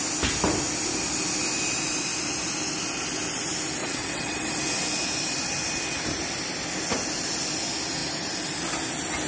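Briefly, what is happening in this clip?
Polar automated paper-cutting line with jogger and racking system running: a steady machine hum with a few sharp knocks.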